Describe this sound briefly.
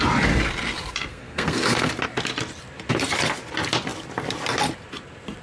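Clatter of small household objects being handled and rummaged through.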